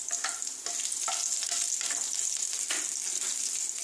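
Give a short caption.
Whole garam masala spices (cinnamon, cardamom) and chopped green chillies sizzling in hot vegetable oil in a non-stick kadai.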